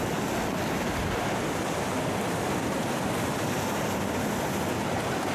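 Sea surf washing onto a sand-and-pebble beach: a steady, even rush of waves.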